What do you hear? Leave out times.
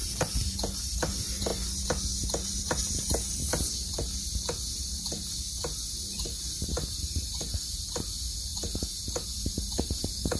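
Holzapfel Victoria-style live steam model mill engine (1-inch bore, 2-inch stroke) running steadily.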